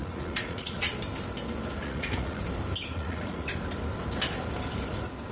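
Lovebirds in a wire aviary giving a few short, high chirps, one about half a second in and a sharper one about two and a half seconds in, over a steady hiss.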